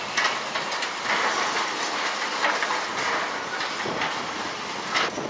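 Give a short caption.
A Volvo excavator's grapple tearing down steel roof framing and sheet metal: metal scraping and clattering with many knocks and crashes of falling steel.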